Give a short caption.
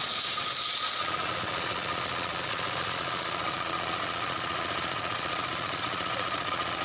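Stationary diesel engine running steadily, belt-driving a homemade table circular saw that rips old mahogany planks lengthwise. Three long cuts fill the first two-thirds with a hissing, rasping blade noise over the engine.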